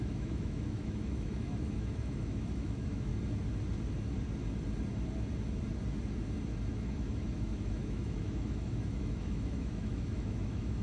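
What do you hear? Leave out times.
Steady jet airliner cabin noise on final approach, from a Boeing 737's engines and the airflow past the fuselage, heard from a window seat over the wing. It is a constant low drone with no change in thrust.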